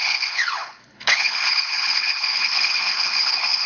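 Immersion blender with a whisk attachment whipping butter in a glass measuring jug: a high motor whine that winds down and stops about half a second in, then starts again and runs steadily.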